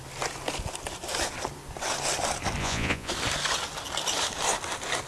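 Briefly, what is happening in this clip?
Cardboard sheets being handled and laid on the ground: crackling, rustling and scraping.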